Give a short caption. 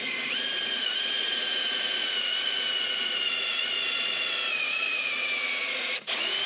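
Cordless drill boring a hole through a trolling motor's mounting plate.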